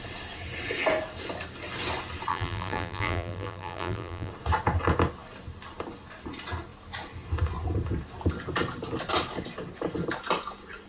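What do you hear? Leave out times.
Irregular clicks and knocks of a plastic plate holding a wet dog-food cake.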